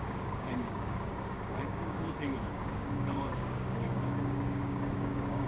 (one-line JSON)
{"title": "berlin: friedelstraße - the city, the country & me: sewer works", "date": "2013-12-05 13:42:00", "description": "excavator loading a truck. site engineer asked me if I performed a noise level measurement - when I said no, he began to explain the works...\nthe city, the country & me: december 5, 2013", "latitude": "52.49", "longitude": "13.43", "altitude": "46", "timezone": "Europe/Berlin"}